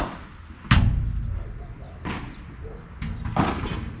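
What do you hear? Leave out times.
Padel rally: a string of sharp knocks, about a dozen and irregularly spaced, as the ball is struck with solid padel rackets and hits the court and its glass walls.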